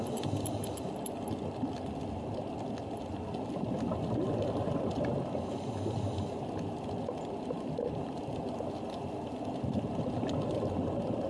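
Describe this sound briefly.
Muffled underwater water noise picked up by a diver's camera, a steady low rushing with no clear pattern. It is broken by a few brief total dropouts where clips are cut together.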